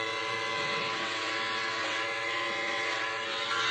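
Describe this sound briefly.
Electric hair trimmer running steadily with a buzzing hum as it is drawn through hair, its tone wavering slightly as the blades meet the hair.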